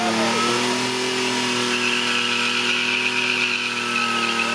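Holden VN Commodore held at high revs in a burnout, its rear tyres spinning against the track. The engine note dips briefly at the start, then holds steady, and a harsher hissing squeal from the tyres joins in for a couple of seconds in the middle.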